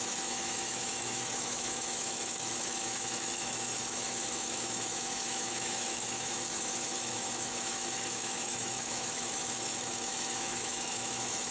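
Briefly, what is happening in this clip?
Hottop home coffee roaster in its cooling cycle: the cooling fan and stirring-arm motor run with a steady whirring hum and airy hiss while the arm sweeps the freshly roasted beans around the cooling tray.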